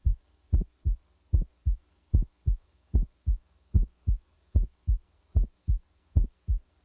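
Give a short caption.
Human heart sounds recorded through a stethoscope, demonstrating a widely split first heart sound. The mitral and tricuspid closures of the first sound are heard as two separate parts.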